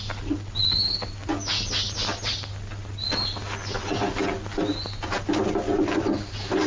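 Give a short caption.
Small birds chirping over and over in short rising calls, over bursts of clattering and rustling as cartridges and rifle parts are packed into metal drums. A low steady hum runs underneath.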